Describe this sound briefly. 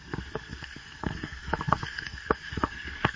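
Mountain bike rolling fast over a rough gravel and dirt track, rattling with frequent irregular knocks as it jolts over the stones.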